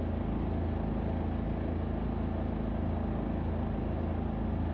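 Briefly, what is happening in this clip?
A 37 HP mud motor pushing a 17-foot aluminum flat-bottom boat, running steadily at a cruising speed of about 12 to 15 mph, with a low, even drone.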